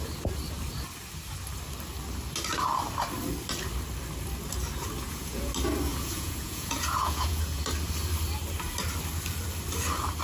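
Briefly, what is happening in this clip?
A metal ladle scraping and clinking against a steel wok as meat stir-fries and sizzles over a wood fire.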